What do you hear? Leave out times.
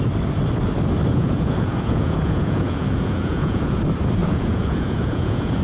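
Boeing 737-800's CFM56-7B turbofan engines at approach power as the airliner comes in to land, a steady low rumble.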